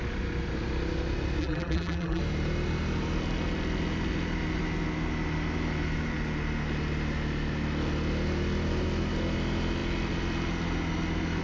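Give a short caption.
Honda CRF250L's single-cylinder four-stroke engine running steadily under way.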